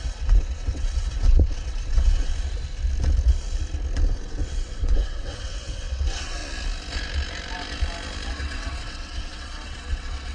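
Fireground noise on a helmet camera: an uneven low rumble with scattered knocks and clatter, the sharpest about a second in.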